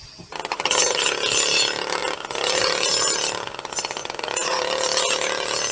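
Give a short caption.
Engine brushcutter running at working speed, its circular-saw-type tipped blade cutting grass with a dense crackle; the engine note swells and eases again and again as the blade is swung.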